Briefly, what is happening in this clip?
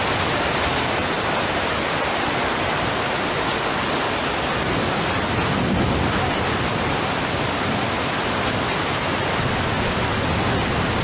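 Heavy rain falling steadily on a river and trees, a dense even hiss.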